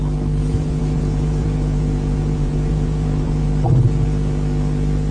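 A steady low hum of several held tones, with a short brief sound about three and a half seconds in.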